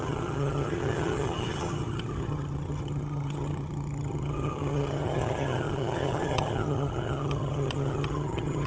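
Motorcycle engine running at low speed over a loose rocky trail, its pitch rising and falling slightly with the throttle. Stones clatter under the tyres, with a few sharp knocks in the second half.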